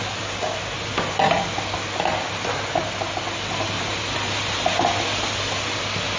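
Onion-tomato masala sizzling in a non-stick wok as a slotted metal spatula stirs it, with a few sharp scrapes and taps of the spatula on the pan, the loudest about one to two seconds in.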